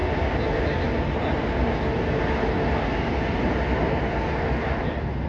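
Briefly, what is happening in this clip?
Inside the carriage of a Class 319 electric multiple unit running at speed: a steady rumble of wheels on rail and running noise.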